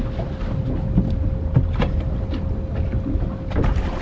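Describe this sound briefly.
Wind buffeting the microphone on an open boat, with water washing around the hull.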